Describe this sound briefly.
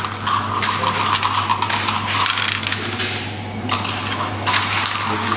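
Checkers clacking and sliding on a wooden backgammon board in quick, irregular clusters of clicks as moves are played, with dice rolled onto the board, during fast play of long backgammon (nardy).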